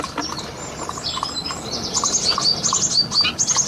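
Small birds singing outdoors: high chirps and quick runs of repeated notes, busiest in the second half.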